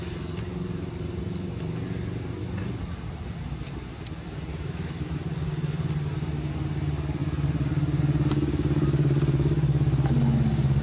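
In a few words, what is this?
engine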